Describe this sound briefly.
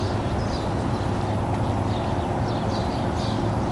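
Small birds chirping on and off.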